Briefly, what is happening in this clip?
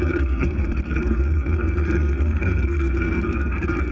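Polaris RZR 800 side-by-side's twin-cylinder engine running steadily while the vehicle is under way.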